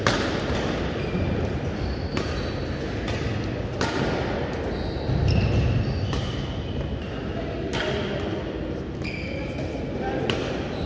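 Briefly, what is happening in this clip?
Badminton rackets striking a shuttlecock in a rally.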